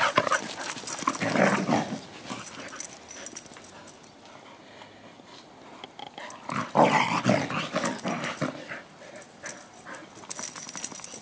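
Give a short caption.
Dogs growling in rough play, in several bursts.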